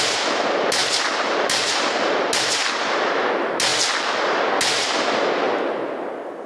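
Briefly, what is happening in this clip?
Semi-automatic rifle fire from several shooters, each shot trailing a long echo. It opens with a single shot.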